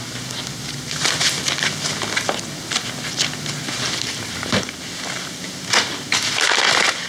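Rustling and crinkling handling noises with scattered soft clicks, loudest in a burst about six and a half seconds in.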